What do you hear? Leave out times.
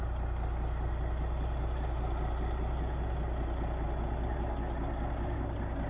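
Cab-over semi truck's diesel engine idling steadily, with a deep, even rumble.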